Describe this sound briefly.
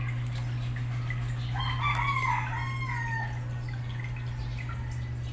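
Submersible aquarium filter pump humming steadily, with water trickling and dripping.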